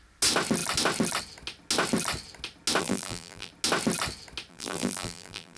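A smashing, shattering crash sound repeated six times, about once a second, each a sharp crash followed by a few crackling clatters that die away: the same effect looped over and over.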